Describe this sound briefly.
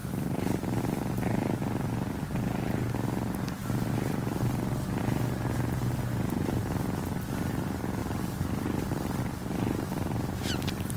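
Brown tabby kitten purring steadily while being stroked on the belly.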